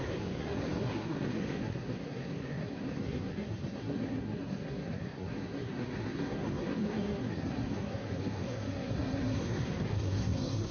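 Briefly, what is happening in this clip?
CSX freight train of tank cars, boxcars and gondolas rolling past: a steady loud clatter and rumble of wheels on the rails.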